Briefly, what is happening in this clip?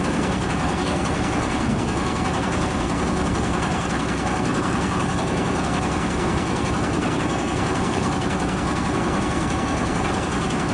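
Fishing boat's diesel engine running steadily with a fast, even chugging.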